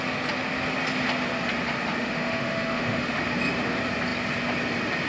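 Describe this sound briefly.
Diesel engines of JCB and LiuGong crawler excavators running steadily as they dig.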